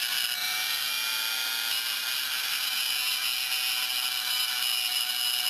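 High-speed rotary tool spinning a 1/8-inch single-cut carbide burr, cleaning up the transfer port of a Yamaha Blaster two-stroke aluminium cylinder. It makes a steady high whine with the rasp of the burr cutting metal.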